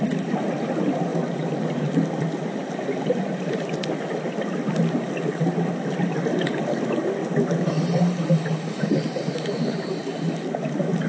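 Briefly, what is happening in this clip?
Underwater ambience picked up by a GoPro in its waterproof housing resting on a coral reef: a steady, muffled watery rushing noise with faint crackles.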